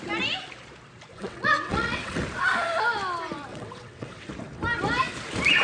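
Girls' excited high-pitched shouts and squeals over water splashing as they wrestle on inflatable pool floats. Near the end comes a louder splash as one is pushed off her float into the pool.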